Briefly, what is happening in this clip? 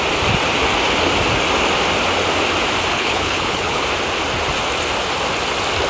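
Steady rushing wash of shallow sea water at the water's edge, with no distinct waves breaking.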